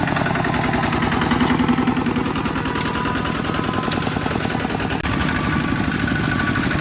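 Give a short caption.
Kubota ZT120 single-cylinder diesel engine of a two-wheel walking tractor running steadily while it pulls a trailer loaded with rice sacks.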